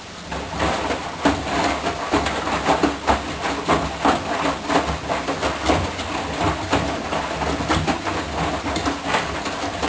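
Candy GO4 1274 LH GrandO Plus front-loading washing machine's drum turning for about ten seconds. The wet laundry swishes and thumps unevenly as it tumbles, then the drum stops near the end.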